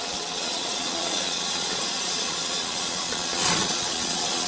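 BR Standard Class 5 steam locomotive standing with steam up, hissing steadily, with a brief louder rush of steam about three and a half seconds in.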